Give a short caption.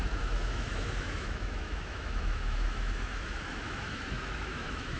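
City road traffic.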